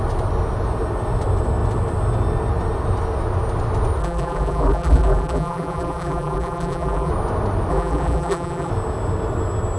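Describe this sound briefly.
Tesla Model 3 Performance driving: a steady rumble of tyres on the road, with a thin high electric-motor whine.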